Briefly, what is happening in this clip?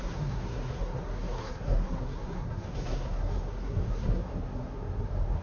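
Steady low rumble of road and engine noise inside a moving car.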